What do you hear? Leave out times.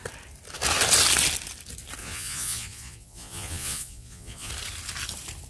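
Gloved hand scraping and pulling at loose soil and fine roots around a buried stone ginger beer bottle: irregular crumbling and crunching scrapes.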